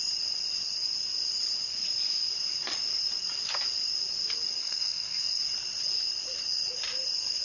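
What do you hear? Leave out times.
Crickets chirping at night in one steady, unbroken high trill.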